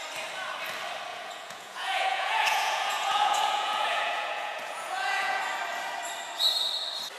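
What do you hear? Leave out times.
Basketball being dribbled and bouncing on a wooden court during play, with players' voices calling out, echoing in a large gym hall.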